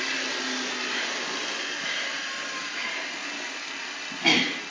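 Steady rushing noise of a blowing electric fan, easing off slightly, with one short loud rush of sound about four and a half seconds in.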